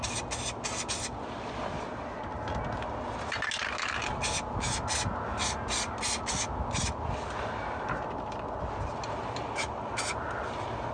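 Aerosol spray paint can spraying in many short hissing bursts, several a second, with a longer, louder burst about three and a half seconds in. The bursts thin out over the second half.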